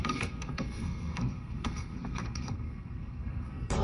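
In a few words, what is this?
desk items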